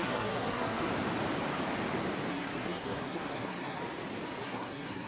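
Ocean surf on a beach: a steady rushing noise that eases a little over the seconds.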